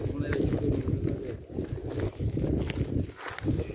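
Footsteps on brick paving as the person filming walks along, with indistinct voices in the background.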